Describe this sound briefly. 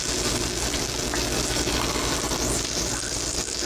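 Water sizzling and boiling on a stainless steel plate heated from below by the flames of a nine-tip HHO (oxyhydrogen) burner. It is a steady hiss with a few faint ticks, over a low hum.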